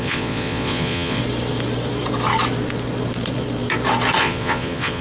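Steak and eggplant slices sizzling on the hot grate of a charcoal kamado grill, with sharp clicks of metal tongs against the grate as the food is flipped; the loudest click comes near the end.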